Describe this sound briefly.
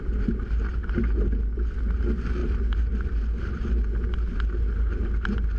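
Strong wind buffeting an action camera's microphone with a loud, steady low rumble, over the rush of wind and water as a Melges 24 sailboat drives hard through rough water. A few sharp ticks cut through.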